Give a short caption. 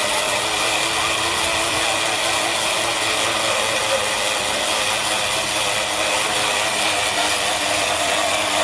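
Blenders running steadily while blending fruit smoothies: a solar-powered electric blender and a pedal-powered bicycle blender going at once.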